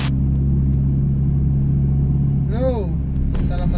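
Steady low drone of a car's engine and tyres heard from inside the cabin while driving, after a short burst of noise at the very start.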